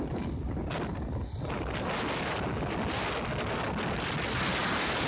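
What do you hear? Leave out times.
Wind buffeting the microphone on a moving motorcycle, with the bike's running and road noise underneath.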